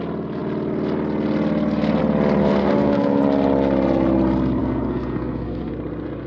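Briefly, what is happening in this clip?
Air Tractor crop-dusting plane's engine and propeller droning as it passes low overhead.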